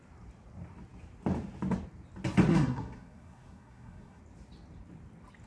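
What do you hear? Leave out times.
Hollow plastic knocks and scraping as the hinged lid of a plastic storage box is handled.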